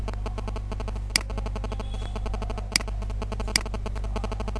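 Three sharp clicks from working a computer, the first about one and a half seconds in and the last two under a second apart, over a steady low hum.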